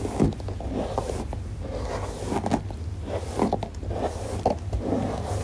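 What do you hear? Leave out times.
Close-up crackling and rustling of hands and fingers rubbing and moving just in front of the microphone.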